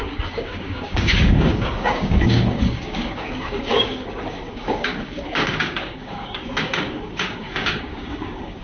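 A pack of dogs moving about on a tiled floor: scattered clicks and knocks throughout, with a louder, deeper knock about one and a half seconds in and another about a second later.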